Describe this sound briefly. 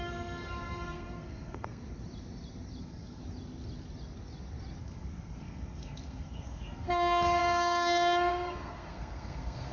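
WAP-7 electric locomotive hauling the Deccan Queen express sounds its horn.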